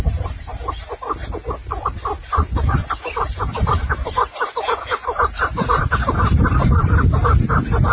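Chukar partridges calling, a rapid run of short clucking notes, over a low rumble that grows louder in the second half.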